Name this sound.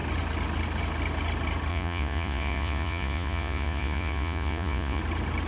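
tractor engine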